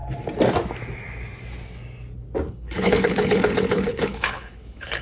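Direct-drive walking-foot industrial sewing machine (New-Tech GC-0303D) stitching heavy fabric with thick bonded 138 thread. It sews a short, rapid run about three seconds in, with a few sharp clicks before and after.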